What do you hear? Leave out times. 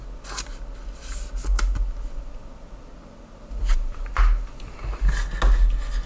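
Trading cards and card packaging being handled: scattered light clicks, taps and scrapes.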